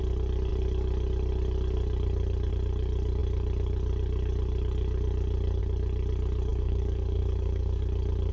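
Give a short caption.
2012 MINI Coupe John Cooper Works' turbocharged 1.6-litre four-cylinder engine idling steadily shortly after a cold start.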